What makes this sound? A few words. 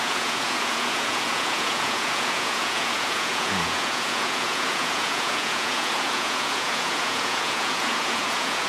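creek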